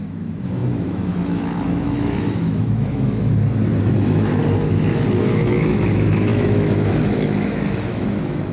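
A passing engine whose sound swells over about six seconds and then fades away, with a steady low hum under the noise.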